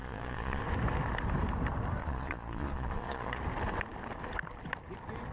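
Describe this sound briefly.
Wind buffeting the camera microphone and tyres crunching over gravel as a Scott Genius mountain bike rolls fast downhill, with scattered small clicks and rattles from the bike and stones.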